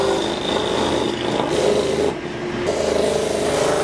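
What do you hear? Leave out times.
Belt-driven disc sander running while a piece of wood is pressed against its spinning abrasive disc, giving a steady rasping grind over the machine's hum. The grind eases briefly a few times as the wood is shifted on the disc.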